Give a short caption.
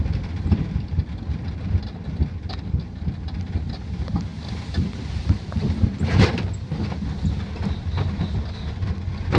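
Pickup truck driving over a rutted dirt road, heard from the open bed: a heavy, uneven low rumble with wind buffeting the microphone.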